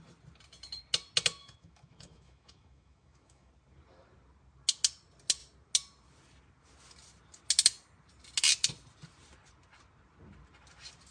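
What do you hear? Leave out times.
Haicable LX-03B ratchet crimping tool clicking as its handles are squeezed to crimp a non-insulated terminal onto a wire. The clicks are scattered and sharp.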